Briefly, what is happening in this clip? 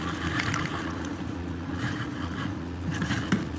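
OXO hand-crank rotary egg beater whirring steadily as its beaters churn eggs and liquid into flour in a glass bowl.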